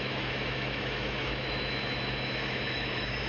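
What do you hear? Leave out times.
Folland Gnat's Bristol Siddeley Orpheus turbojet and rushing airflow heard inside the cockpit in flight.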